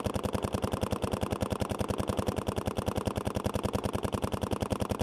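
Paintball marker firing a rapid, even stream of shots through a barrel fitted with a .683-bore CRBN FP fluoropolymer-coated PWR insert.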